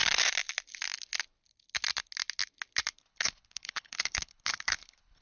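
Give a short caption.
Hook-and-loop (Velcro) tape being peeled apart by hand.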